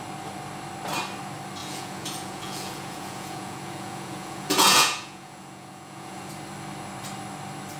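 Cookware clattering on a stovetop: a faint knock a little over half a second in, then one loud, short clatter of a pan about four and a half seconds in, over a steady background hum.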